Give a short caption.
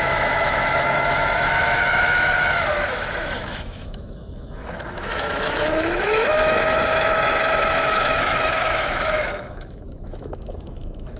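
Electric motor and gear whine of a 1/10-scale Boom Racing BRX02 Land Rover Series 3 RC crawler, rising and falling in pitch with the throttle.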